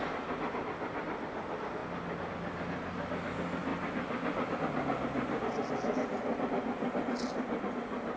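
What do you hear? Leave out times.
Heritage railway train running through a cutting: a steady noise, with wind buffeting the microphone.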